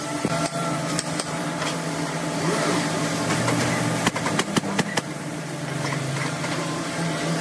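Cordless nail gun firing nails through curved wooden segments into a wooden cable-reel disc: a few single sharp shots early on, then a quick run of about five shots around the middle, over a steady hum.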